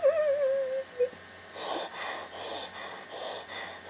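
A woman's drawn-out, wavering wail, falling slightly in pitch, ends about a second in. Nearly a second later come short breathy bursts, about three a second.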